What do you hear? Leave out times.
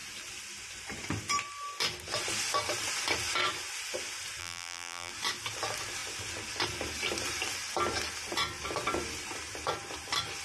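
Minced garlic sizzling in hot oil in a steel wok, with a spatula scraping and tapping against the wok many times as it is stirred.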